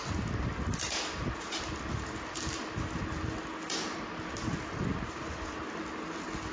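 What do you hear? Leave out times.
Shiny gift wrapping paper crinkling as a small wrapped box is picked open by hand.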